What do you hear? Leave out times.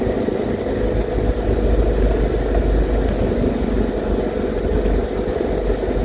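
Steady cabin noise from a car driving slowly: engine and road rumble with a steady hum.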